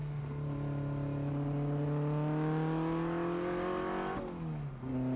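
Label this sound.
car engine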